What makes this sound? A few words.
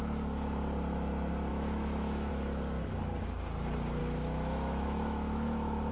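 UTV engine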